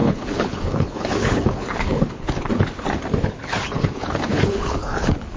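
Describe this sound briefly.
Strong wind of about 32 knots and heavy breaking seas rushing past a small sailing yacht, with wind buffeting the microphone.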